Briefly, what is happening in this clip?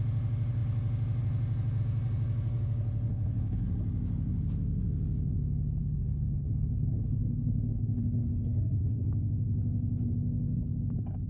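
A 2005 Subaru WRX STI's turbocharged flat-four engine running, which has a cylinder-3 misfire and low compression in that cylinder.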